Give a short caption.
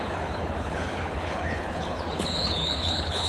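Open-air ambience in an empty stadium: a steady low rumble, with faint high chirps and a few light clicks.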